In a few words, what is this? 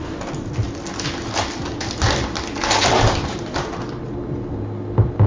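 foil wrapper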